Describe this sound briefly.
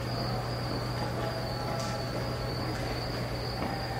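Insects trilling in one high, steady, continuous tone over a low, steady hum, with faint wavering tones lower down and a few faint ticks.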